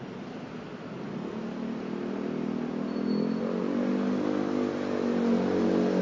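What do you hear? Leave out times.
A motor vehicle approaching and passing close by on the street.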